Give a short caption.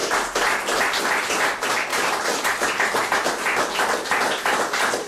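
Small audience applauding, dense steady hand-clapping.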